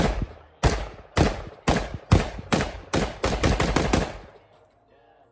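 A string of about a dozen gunshots fired at a steel target, about half a second apart at first and quickening near the end, stopping about four and a half seconds in.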